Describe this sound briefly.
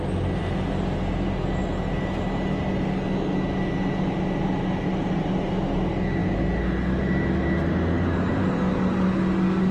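Dump truck engine running steadily, heard from inside the cab, together with a forage harvester running alongside as it chops corn for silage.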